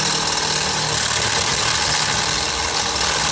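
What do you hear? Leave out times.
Power tool running in long stretches while working on a car's front brake caliper mounting.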